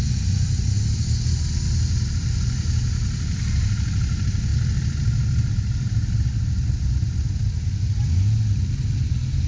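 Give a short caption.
A procession of motorcycles and motor trikes riding past one after another. Their engines make a continuous, deep, steady rumble.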